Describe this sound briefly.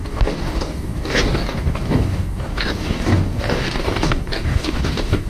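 Irregular footsteps crunching and scuffing on loose rock.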